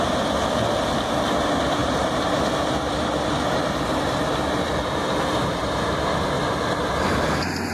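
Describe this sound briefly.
New Holland TX-series combine harvester running and cutting grain maize through its corn header: a steady, even mix of engine and threshing noise.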